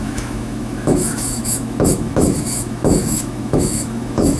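Stylus writing on a tablet screen: a string of short taps and scratchy strokes, one roughly every half second to a second, as a word is handwritten.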